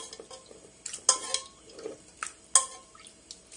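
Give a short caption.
Metal spoon clinking against a metal pot while scooping out cooking broth.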